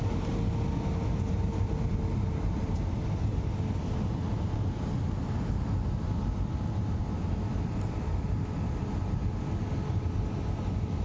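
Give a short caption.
Airbus A319 cabin noise from a window seat over the wing: a steady, loud roar of the jet engines and airflow, with faint steady engine whine tones above it, the aircraft flying a low pass with flaps extended.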